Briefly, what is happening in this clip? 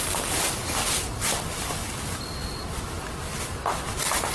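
A person's footsteps, walking in uneven runs with short pauses between.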